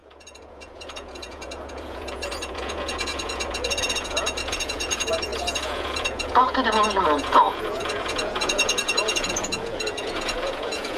RobotAtWork Porte de Ménilmontant RadioFreeRobot
Paris, France